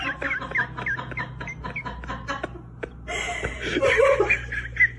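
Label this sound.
laughter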